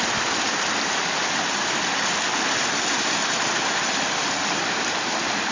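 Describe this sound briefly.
Thunder rumbling low over a steady rushing hiss of a thunderstorm.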